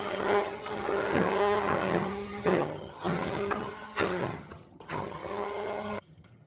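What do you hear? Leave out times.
Bosch immersion (hand) blender running in a thick mixture of cooked buckwheat and egg, its motor pitch dipping and recovering again and again under the load.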